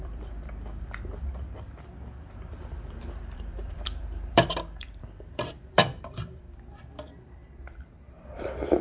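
A person chewing a mouthful of instant cheese ramen. A little past the middle a spoon clicks sharply against the ceramic bowl a few times while scooping up the last bits. Near the end there is a short, louder slurp as the spoonful goes to the mouth.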